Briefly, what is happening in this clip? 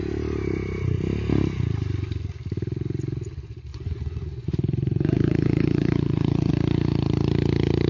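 Small motorcycle engine running under the load of a tall stack of rice-straw bales.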